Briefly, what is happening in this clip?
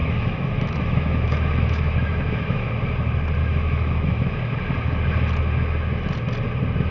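DD14 rotary snow-plough locomotives working, their diesel engines and rotary snow blower running steadily.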